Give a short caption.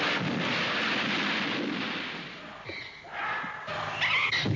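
Dynamite blasts for digging a canal through swamp forest.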